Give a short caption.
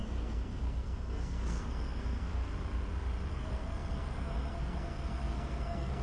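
Steady deep rumble of a moving amusement-ride tram carriage.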